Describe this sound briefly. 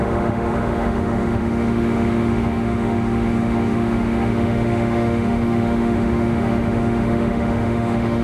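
Aerolite 103 ultralight's engine and pusher propeller running steadily in flight, with wind rushing past the open cockpit.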